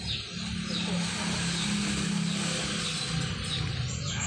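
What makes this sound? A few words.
bird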